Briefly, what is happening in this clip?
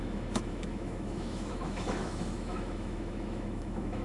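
Rear-loading garbage truck's diesel engine idling steadily, with a few sharp clanks and knocks as trash carts are tipped into the hopper.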